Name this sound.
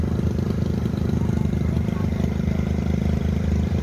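vehicle engine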